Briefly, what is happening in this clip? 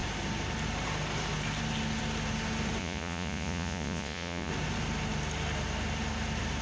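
Diesel engine of a Doosan wheeled excavator running steadily at idle, a low even drone.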